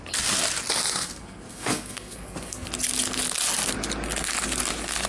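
Foil wrapper of a 2008 Bowman Chrome baseball card pack crinkling and tearing as it is pulled open by hand, in several crackling bursts.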